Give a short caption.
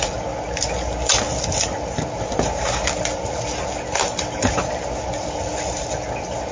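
Foil-backed insulation sheet and duct tape handled and pressed against a plastic tub: scattered rustles and sharp crinkles.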